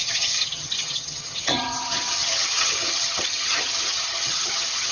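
Chopped onion frying in hot oil in a pan, a steady sizzle that grows louder about two seconds in. A brief ringing tone sounds at the same moment.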